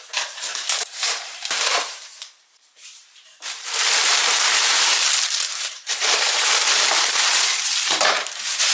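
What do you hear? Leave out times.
A cardboard shipping box being opened by hand.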